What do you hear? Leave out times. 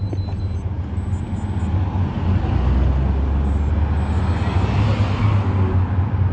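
Road traffic passing a roadside stop.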